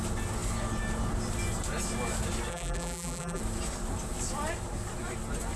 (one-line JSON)
{"title": "Agn s at work Grand Sablon RadioFreeRobots", "latitude": "45.20", "longitude": "5.75", "altitude": "218", "timezone": "GMT+1"}